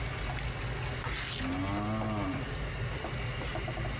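Opor ayam (chicken in coconut gravy) cooking in a wok with a wooden spatula: a steady sizzling hiss, with a sharp click about a second in. Around halfway a short, held, humming voice sound rises and falls.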